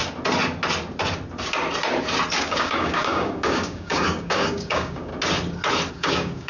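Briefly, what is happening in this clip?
Rusted sheet-metal floor of a 1975 Daihatsu F10 being knocked and scraped out by hand.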